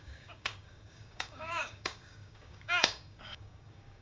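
A man in a chokehold making two short, strained choking cries, the louder one about three seconds in, with several sharp clicks and smacks of the struggle scattered between them.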